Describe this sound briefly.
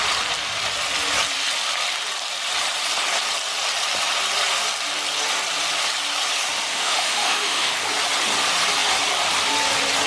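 Beef pieces sizzling steadily in hot sesame oil in an enamelled cast-iron pot, stirred now and then with a wooden spoon as the meat browns.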